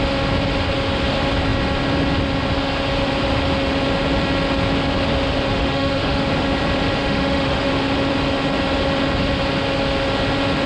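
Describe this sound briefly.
Motor and propeller of a radio-controlled model airplane running steadily, with wind rush.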